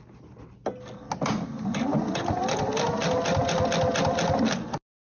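Domestic sewing machine starting up with a sharp click, then stitching steadily through fabric: a motor whine that rises a little as it gets up to speed, over a rapid, even ticking of the needle. The sound cuts off abruptly about five seconds in.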